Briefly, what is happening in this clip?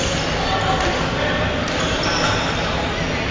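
Echoing chatter of many voices in a large gymnasium, with scattered sharp knocks and brief high-pitched squeaks on the hardwood court.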